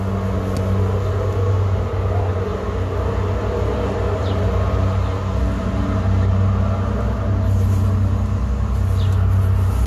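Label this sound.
rumble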